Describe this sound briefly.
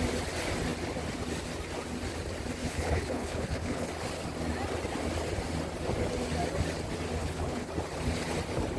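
A motorboat under way: its engine hums steadily under a constant rush of wind on the microphone and water along the hull.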